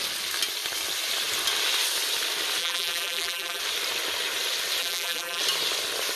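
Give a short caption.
Barracuda pieces deep-frying in a pot of hot oil over a wood fire: a steady sizzle with scattered crackles.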